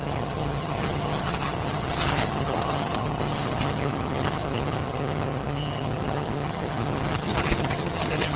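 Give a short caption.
Scania OmniLink CL94UB city bus under way, heard from inside.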